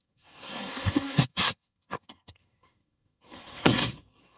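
Cordless drill driver running in two bursts of about a second each, driving screws into a timber frame, with a few short clicks of handling between.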